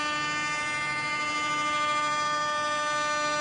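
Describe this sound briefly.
Spindle motors of a CNC curved drawer-groove milling machine running, a loud, steady whine with many overtones.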